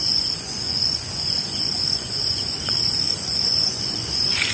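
A steady, high chorus of crickets and other night insects chirping, with a faint brief rustle near the end.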